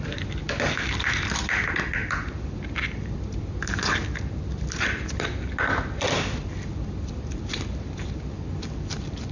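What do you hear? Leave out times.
Handling plastic slime tubs and sticky slime.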